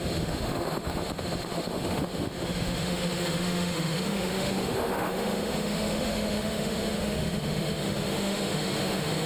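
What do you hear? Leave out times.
Electric multirotor drone's motors and propellers running steadily, recorded from the camera mounted on it: a loud buzzing hum whose pitch shifts slightly several times as the throttle changes, over a rushing noise.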